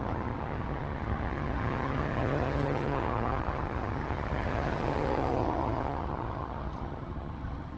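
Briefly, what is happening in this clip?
Road traffic: cars passing one after another on a town road, their tyre and engine noise swelling and fading several times over a steady low rumble.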